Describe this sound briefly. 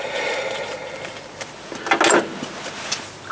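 Metal parts of an Austin Maestro's thermostat housing being worked loose.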